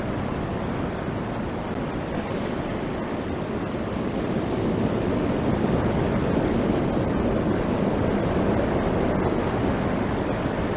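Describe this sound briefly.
Surf breaking on the shore.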